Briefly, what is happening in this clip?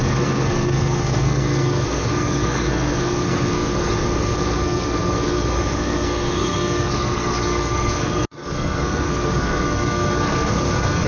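Steady mechanical hum: a constant noise bed with a few steady tones.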